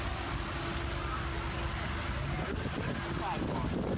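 Polaris Slingshot three-wheeler's engine running as it rolls slowly, a steady low rumble, with voices in the background in the second half.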